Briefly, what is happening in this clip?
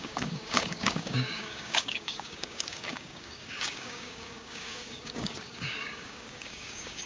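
An insect buzzing steadily, with scattered rustles, knocks and wet handling sounds from hands working a freshly killed fallow deer carcass.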